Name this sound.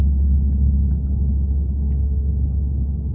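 rumble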